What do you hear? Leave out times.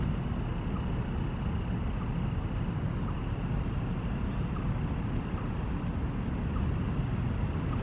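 Steady low rumble of road traffic, with a faint, thin, high steady tone above it.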